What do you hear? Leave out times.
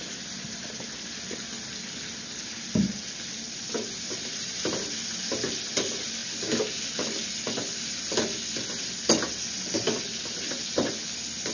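Pointed gourd slices frying in oil in a pan, a steady sizzle.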